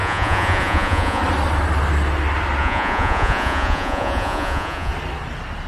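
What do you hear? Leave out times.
A passing vehicle.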